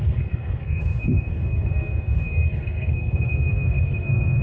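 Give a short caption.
Steel freight-car wheels squealing in one steady high tone as a long BNSF manifest freight train rounds the curving mountain track, over a low rumble.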